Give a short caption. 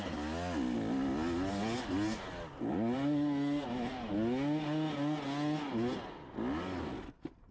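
Enduro dirt-bike engine running steadily under load while ridden.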